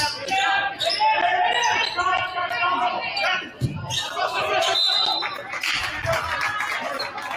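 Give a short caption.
Basketball dribbled on a hardwood gym floor in a large hall, the bounces coming as short sharp knocks among shouting voices from players and the crowd.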